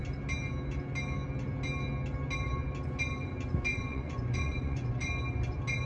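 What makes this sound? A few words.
train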